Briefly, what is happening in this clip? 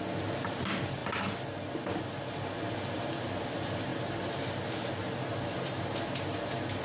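Steady fan-like hum.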